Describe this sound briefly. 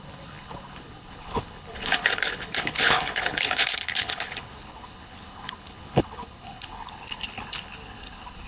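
Large hollow plastic building blocks clicking and knocking as they are handled and pressed onto one another.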